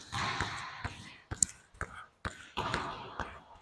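A basketball being dribbled hard on a gym court in a between-the-legs and crossover ball-handling drill, bouncing about twice a second.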